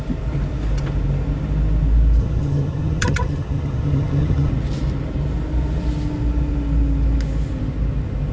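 Car driving slowly on town streets, heard from inside the cabin: a steady low engine and road rumble that swells briefly one and a half to two and a half seconds in, with a short click just after.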